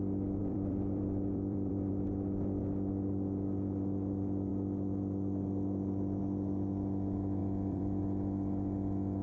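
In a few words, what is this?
outboard motor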